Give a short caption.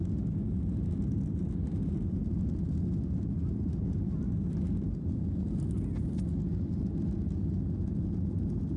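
Boeing 737-800's CFM56-7B turbofan engines at takeoff thrust during the takeoff roll, heard inside the cabin near the tail as a loud, steady low rumble.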